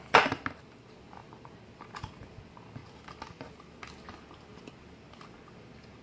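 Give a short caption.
Hard plastic clicking and clattering as a phone in an OtterBox case is handled against its plastic belt-clip holster.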